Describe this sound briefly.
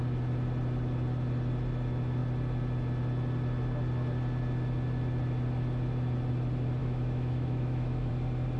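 Rotax 915 turbocharged four-cylinder engine and pusher propeller of a Niki Kallithea gyrocopter running at steady power in flight, a loud, even drone heard inside the cockpit.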